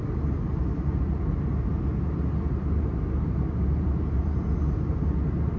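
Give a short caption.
Airliner cabin noise in flight: a steady low rumble of engines and rushing air.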